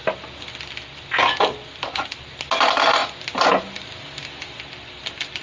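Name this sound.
sizzling plate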